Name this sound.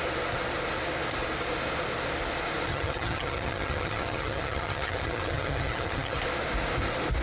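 mouse click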